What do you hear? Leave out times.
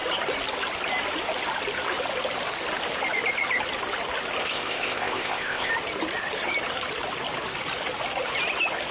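A steady rushing hiss like running water.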